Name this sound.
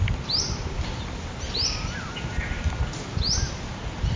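bird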